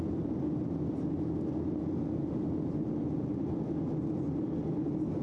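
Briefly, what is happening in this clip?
Steady low drone of cabin noise inside a Boeing 737-800 in flight: its CFM56-7B turbofan engines and the rush of air past the fuselage, heard from a window seat over the wing.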